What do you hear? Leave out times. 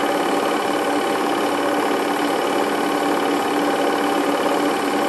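Film projector running during transfer of a silent home movie: a steady mechanical whir with constant motor tones and no change throughout.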